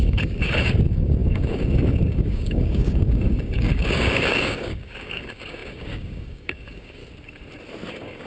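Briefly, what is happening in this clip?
Wind buffeting a helmet-mounted GoPro's microphone as a skier runs downhill, with the hiss and scrape of ski edges on snow through the turns.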